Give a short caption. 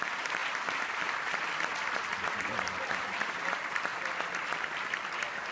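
Loud, dense applause from a large theatre audience, many hands clapping at once and holding steady.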